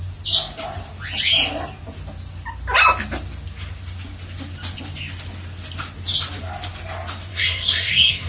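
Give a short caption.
Very young Pomeranian puppies whimpering and squeaking in high-pitched cries that come in clusters on and off.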